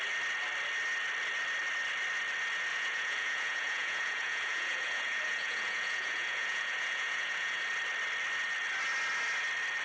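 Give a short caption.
HO scale model train's small electric motor and gearing whining steadily at a high pitch as it runs along the track.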